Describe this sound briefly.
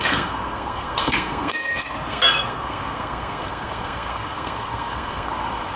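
A 4.5-inch angle grinder cutting through a metal bar held in a vise.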